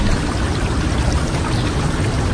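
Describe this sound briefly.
Water running and trickling in a small village channel, a steady even rush.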